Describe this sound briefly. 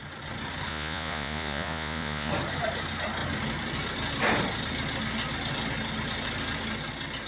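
Diesel engine of an ACE mobile crane running steadily while it holds a load on its hook.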